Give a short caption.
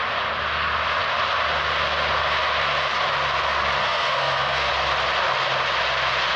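Four Allison T56 turboprop engines and propellers of a Lockheed C-130H-30 Hercules running during its landing.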